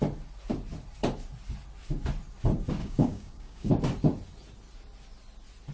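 A hand eraser wiped across a whiteboard in quick, uneven strokes, about eight of them in two runs, the last about four and a half seconds in.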